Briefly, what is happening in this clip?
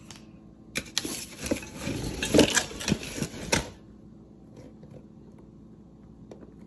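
Cardboard packaging being torn and rustled in several bursts as an enamelled cast-iron Dutch oven is unboxed, with light clicks and knocks from handling the pot.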